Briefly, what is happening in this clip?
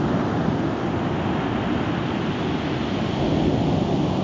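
Sea surf.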